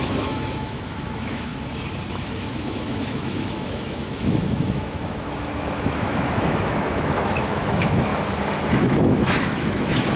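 Strong wind gusting against the microphone in irregular surges, over the low rumble of a distant freight train.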